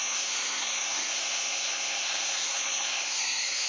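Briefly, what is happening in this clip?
Electric wire-wheel tool running continuously as it scours rust and corrosion off a seized piston top and cylinder bore in a cast-iron Mopar 400 block, its whine dipping and recovering several times as the wheel is pressed into the metal.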